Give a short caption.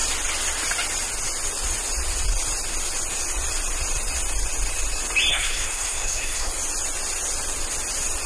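Midday rainforest ambience: a steady high-pitched chorus of crickets.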